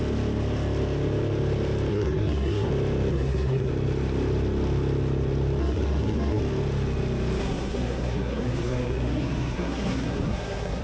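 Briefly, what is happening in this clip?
Small outboard motor on an aluminium tinny running steadily under way, with the hiss and splash of the hull and wake through the water.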